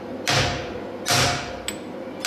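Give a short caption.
Four taps of a soft-faced hammer on a steel workpiece, seating it down onto the parallels in a milling vise, each tap ringing briefly.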